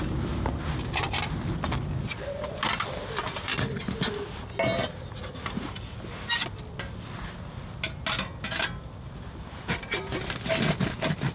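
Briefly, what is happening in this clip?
Metal panels of a small folding firebox stove being handled and slotted together. It gives a string of irregular sharp metallic clinks and clanks.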